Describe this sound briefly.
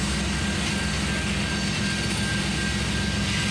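Loaded coal train's Union Pacific coal cars rolling steadily past: a continuous rumble of steel wheels on rail, with a thin, high, steady wheel squeal held throughout and occasional sharp clicks from the wheels.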